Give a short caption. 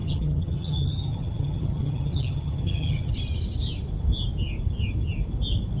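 Small birds chirping: scattered short high chirps.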